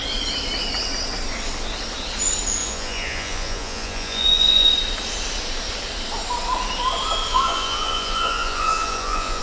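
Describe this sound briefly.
Rainforest birds calling over a steady high drone of insects.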